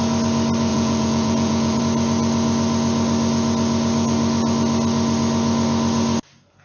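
Bench grinder running with a steady hum and hiss while a brass candlestick part is held against its spinning brass wire wheel, cleaning the metal. The sound cuts off suddenly near the end.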